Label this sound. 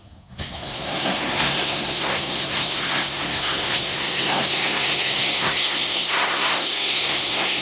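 pressure washer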